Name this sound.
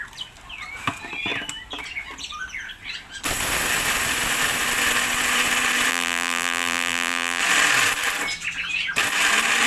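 blender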